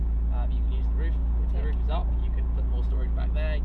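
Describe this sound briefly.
McLaren 570S Spider's twin-turbocharged V8 running steadily with a low even drone at a crawl in traffic, heard from inside the open-top cabin, with voices talking over it.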